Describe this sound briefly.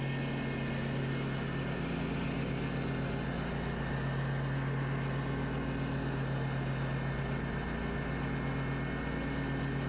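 Exmark stand-on mower's engine running steadily while cutting grass, a constant low drone with no change in speed.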